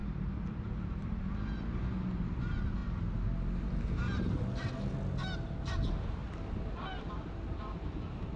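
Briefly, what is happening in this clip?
Outdoor street ambience: a steady low rumble of traffic and wind on the microphone.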